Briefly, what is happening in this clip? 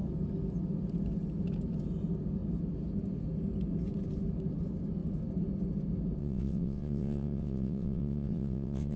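Steady low rumble of an Airbus A320's jet engines at taxi idle, heard inside the cabin as the aircraft rolls along the apron.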